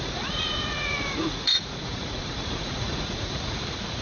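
A cat meows once, a single drawn-out call that rises and then slowly falls. A moment later comes one short sharp clink of glass beer bottles knocked together, the loudest sound.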